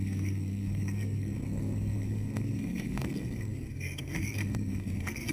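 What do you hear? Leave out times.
Ultra4 off-road race car's engine running hard at speed over rough desert ground.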